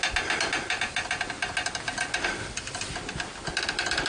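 A quick run of faint sharp clicks and ticks as a hot iron bar is turned in a vise with a twisting wrench to untwist it. The clicks come about eight a second at first and thin out after a couple of seconds.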